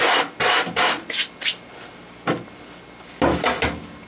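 Hands and a tin can scraping and rubbing through loose casting sand on a wooden workbench: a run of short scrapes in the first two seconds, a single tap, then three more quick scrapes near the end.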